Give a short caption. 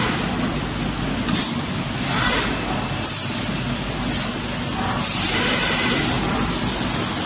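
EPE foam hot air laminating machine running.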